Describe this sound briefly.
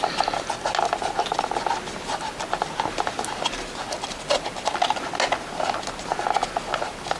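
Screwdriver turning the small screws in a 1992 Playskool Teddy Ruxpin's hard plastic head shell. Irregular clicks, scrapes and creaks of plastic being handled.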